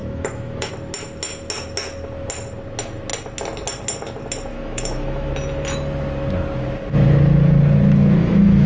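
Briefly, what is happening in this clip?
Hand tool tapping and scraping slag off a fresh stick-weld bead on a steel sprocket.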